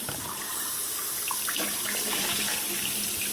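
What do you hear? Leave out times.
Kitchen tap running into a stainless steel sink while a glazed stoneware jar is rinsed and rubbed by hand under the stream.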